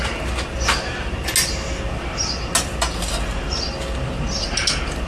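Sharp small metal clicks and clinks of a licence-plate bracket and its screws being handled and held up against a motorcycle's tail, scattered and irregular, the loudest about one and a half seconds in.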